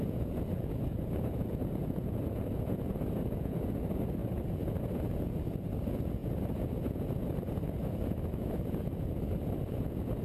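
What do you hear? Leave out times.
Motorcycle riding at a steady road speed, its engine and the rushing air picked up by a camera mounted on the bike as a steady low rumble that barely changes.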